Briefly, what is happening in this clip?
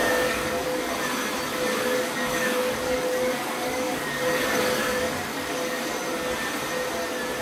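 Hoover Elite upright carpet shampooer running: a steady motor whine with a wavering higher tone over a rushing suction hiss.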